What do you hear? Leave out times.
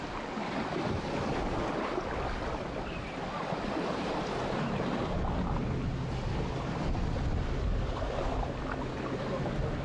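Strong gusty wind buffeting the microphone over sea waves washing against a rocky shore.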